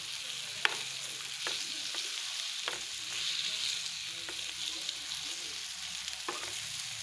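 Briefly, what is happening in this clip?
Masala-coated sardines sizzling steadily in a little oil in a frying pan. A flat spatula now and then scrapes and clicks against the pan as it turns the fish, which are nearly fried through.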